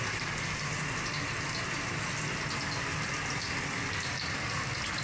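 Food cooking in a pot on the stove: a steady low hiss with faint scattered crackles.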